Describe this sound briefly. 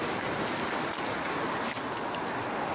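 Steady outdoor background noise with indistinct voices in it, and a few faint clicks.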